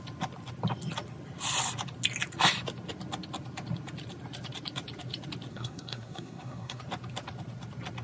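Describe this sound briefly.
Malatang noodles eaten with wooden chopsticks from a small ceramic bowl: several short slurps, chewing, and light clicks of the chopsticks against the bowl.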